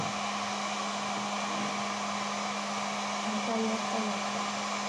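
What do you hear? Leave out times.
Electric hot-air dryer (fen) running steadily with a constant hiss and low hum, blowing hot air to soften isolon foam sheet for shaping.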